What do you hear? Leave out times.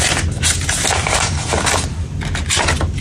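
Paper banknotes being counted by hand, each note flicked or slid off the stack: a string of soft, irregular paper flicks and rustles.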